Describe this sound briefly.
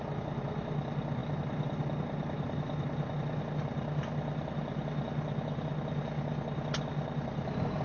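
Detroit Diesel Series 60 diesel engine of a 2002 MCI D4000 coach, heard from inside the bus, running steadily.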